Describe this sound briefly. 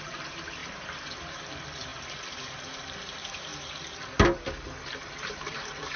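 Kitchen tap running steadily into a stainless steel bowl of salmon roe in the sink, the water splashing and overflowing as the roe is rinsed.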